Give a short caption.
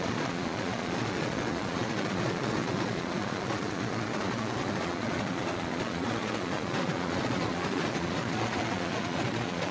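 A mountain stream rushing over boulders in small waterfalls and cascades, a steady white-water rush.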